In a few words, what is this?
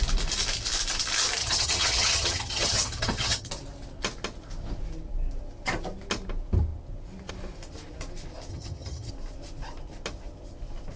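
card pack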